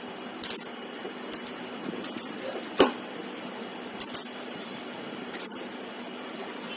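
Hand-mixing mashed potato with spices in a Healux steel pot: scattered light metallic clinks and taps against the pot, about six in all, the loudest about three seconds in, over a steady low hum.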